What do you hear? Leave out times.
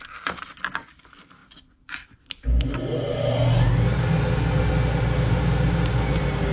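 Small screws being driven into a plastic key-fob remote with a screwdriver: scattered clicks and scrapes, with the jangle of the fob's metal keychain clip.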